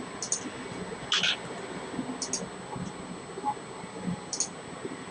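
Computer mouse and keyboard clicks: four short sharp clicks, several doubled like a button pressed and released, the loudest about one and a half seconds in, over a faint steady room hum.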